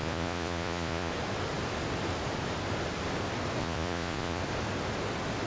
Sound effects > Natural elements and explosions
Albi Damn from the lavoire - MKE600 vs NT5
Subject : Albi's dam taken from the no longer functional washhouse at the north of river. Date YMD : 2025 June 28 Location : Albi 81000 Tarn Occitanie France. Hardware : Tascam FR-AV2 MKE600 on left channel, Rode NT5 on right channel. Weather : Sunny and very hot (38°c during the day) 40% humidity, little to no wind.
2025, 81000, Albi, dam, France, FR-AV2, hypercadrioid, june, MKE600, noise, NT5, Occitanie, Outdoor, Rode, Sennheiser, shotgun-mic, Tarn, Tascam, water, white-noise